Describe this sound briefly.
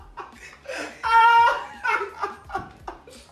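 Several young people laughing hard.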